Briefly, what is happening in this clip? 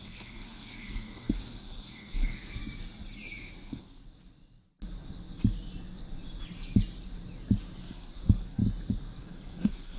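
Forest insects droning at one steady high pitch.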